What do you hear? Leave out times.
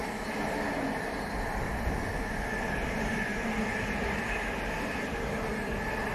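Container wagons of a long freight train rolling past at speed: a steady rush of wheel and rail noise, with a faint steady high tone running through it.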